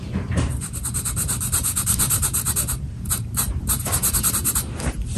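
Sharpie ultra-fine permanent marker scratching a mark onto a metal mounting bracket in fast back-and-forth strokes, several a second, with a short break about three seconds in.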